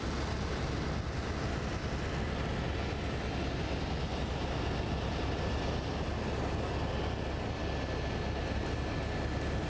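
Steady, loud rumble of an aircraft's engine and rushing air, heard from on board in flight.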